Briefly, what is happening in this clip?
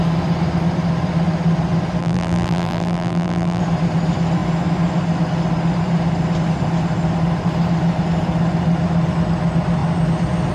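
Scania L94UB Wright Solar single-deck bus cruising at a steady speed, heard from inside the passenger saloon: a constant engine drone over road and running noise.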